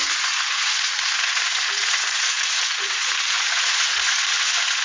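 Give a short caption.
Sliced onion, wood ear and shiitake mushrooms sizzling in hot oil in a nonstick wok, stirred with a spatula with a few light knocks.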